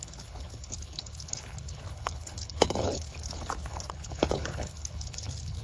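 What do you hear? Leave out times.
Pakora batter deep-frying in hot oil in a wok.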